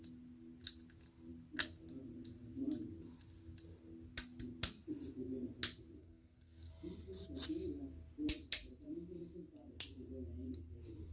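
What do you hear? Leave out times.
Small hard plastic Klikbot figure parts clicking and snapping as they are fitted together by hand, in irregular sharp clicks, a few louder ones late on, over a faint low hum.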